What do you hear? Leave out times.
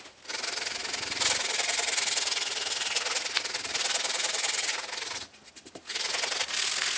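Hand sanding of an Ironbark stool leg, abrasive rubbing back and forth over the wood.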